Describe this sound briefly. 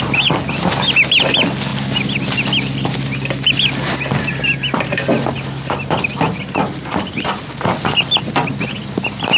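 A group of turkey poults peeping in many short, high chirps, close to the microphone. Frequent sharp taps come through as they peck at the camera.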